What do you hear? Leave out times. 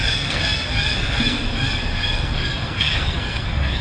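Macaque monkeys giving a long run of high, repeated squealing calls that overlap one another.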